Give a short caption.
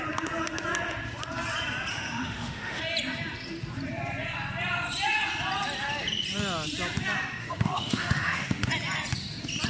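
Basketball being dribbled and bounced on a hard court during a game, under continuous shouting and chatter from players and spectators.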